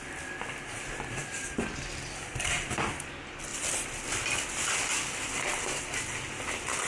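Packaging and parts of a boxed stainless steel dish rack being handled during unpacking: rustling with irregular clicks and knocks, the loudest about two and a half seconds in and about six and a half seconds in.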